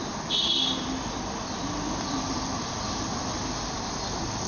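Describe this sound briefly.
Crickets chirring steadily.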